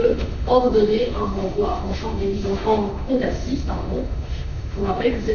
Quartier des Bruyères, Ottignies-Louvain-la-Neuve, Belgique - A course of legal matters
In the Montesquieu auditoire, a course of legal matters. Near everybody is sleeping ^^